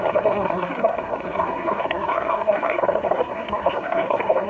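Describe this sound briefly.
Shallow stream gurgling and trickling over stones.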